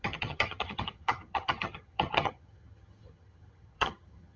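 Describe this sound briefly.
Computer keyboard typing.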